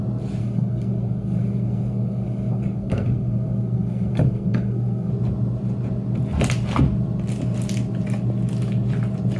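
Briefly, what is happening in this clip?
Foam-bead slime (floam) being pressed and kneaded by hand, giving scattered squishes and crackles from the foam balls, over a steady low hum.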